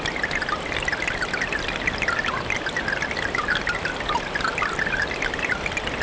Top of Spillway, Valley Park, Missouri, USA - Top of Spillway
Hydrophone and MS stereo recording from top of spillway. Falls captured off to left. Hydrophone in a shallow rocky channel in front of the stereo mic.